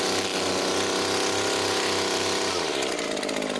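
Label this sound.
string trimmer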